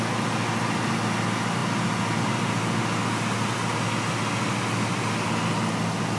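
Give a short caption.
Single-engine light aircraft's piston engine and propeller running steadily at takeoff power, heard inside the cockpit, through the takeoff roll and climb-out.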